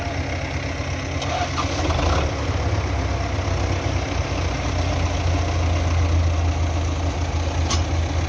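Belarus tractor's diesel engine running steadily, growing louder about one and a half seconds in and easing off again near the end. A single sharp click about seven and a half seconds in.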